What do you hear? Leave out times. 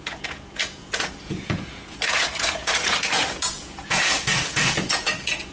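Plastic parts of a Polaris 380 pressure-side pool cleaner clicking and knocking against each other as the unscrewed bottom is worked loose and handled. The clicks are irregular.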